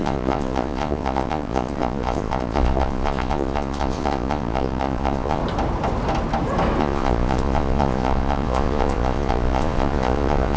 after a rain. water drips from rainwater pipe
6 November 2012, ~14:00